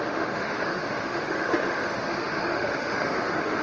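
Handheld propane torch burning with a steady rushing hiss as its flame heats an aluminium strip for bending. A single light tick comes just under two seconds in.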